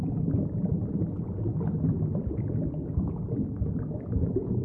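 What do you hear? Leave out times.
Water churning and splashing as two dolphins tow a swimmer along by their dorsal fins, heard as a low rumbling wash with scattered small splashes.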